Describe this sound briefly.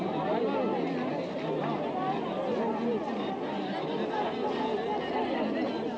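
Market crowd chattering: many voices talking over one another at once, with no single speaker standing out.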